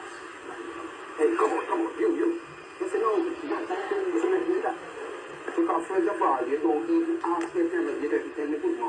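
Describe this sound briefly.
A man talking in a television studio interview, heard through a TV set's speaker: thin, tinny speech with no low end. The recogniser wrote none of it down.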